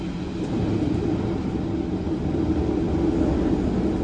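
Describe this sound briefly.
Passenger rail car running along the track, heard from inside.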